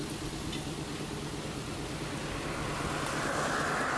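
Diesel engine of Hoji 3, the restored 1914 wooden light-railway railcar, idling with a steady low rumble as it waits to depart. Near the end a broad hiss swells up over it.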